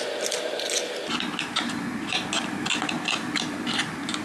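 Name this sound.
paper handling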